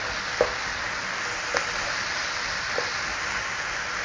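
Sliced apples, onion and leek sizzling gently in a non-stick frying pan as a wooden spatula stirs them, with three soft knocks of the spatula on the pan.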